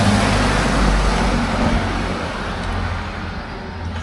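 A road vehicle going past, its engine and tyre noise fading steadily as it moves away.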